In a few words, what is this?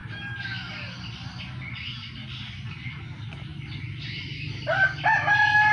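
rooster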